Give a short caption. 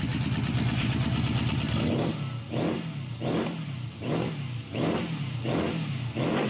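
Yamaha FZX750 inline-four motorcycle engine running.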